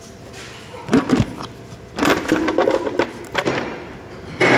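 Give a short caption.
Scattered knocks, clicks and rustling, as of a phone being handled and moved about near the engine.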